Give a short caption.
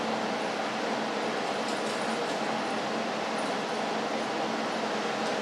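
Steady whirring hum of an inverter TIG welder's cooling fan running at idle, with a few faint clicks.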